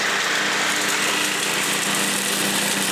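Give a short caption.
PowerSmart 209cc gas walk-behind mower running with its blade spinning, freshly started for the first time, while it bags leaves and grass.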